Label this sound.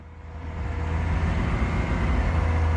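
wheel loader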